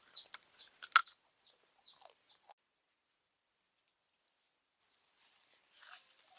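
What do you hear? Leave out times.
Chick peeping.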